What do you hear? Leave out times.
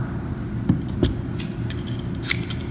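A few light, scattered metal clicks and taps as a small screwdriver works under the rubber seal disc on a backflow preventer's check-valve clapper plate to pry it out, over a steady low hum.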